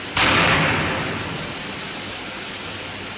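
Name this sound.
forging hammer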